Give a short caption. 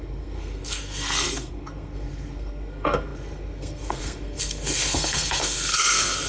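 Granulated sugar poured from a paper bag into a plastic container on a kitchen scale, a short hiss, with a few knocks and clicks as the container is handled and set down.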